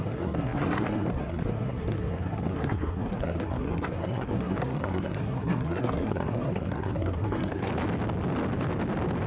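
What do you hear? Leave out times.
Freefall airflow blasting over the camera's microphone: a loud, steady rushing roar of wind.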